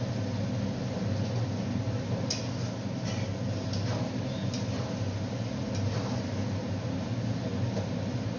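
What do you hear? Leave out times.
Light clicks and taps of sliced onions and fingers against a steel wok, spread through a steady low kitchen hum.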